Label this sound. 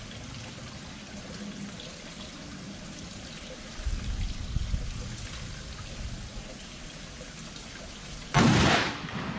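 rifle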